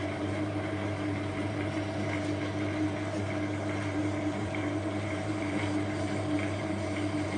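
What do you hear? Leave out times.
Cheap Chinese metal lathe running under load with a steady hum from its motor and gearing, while a parting-off blade cuts deep into a large home-cast aluminium block.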